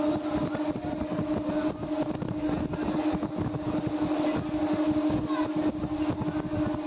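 Passenger train running at speed, heard from inside the carriage at an open barred window: a loud, steady rumble and rush from the wheels and track. A held droning tone runs over it and stops shortly before the end.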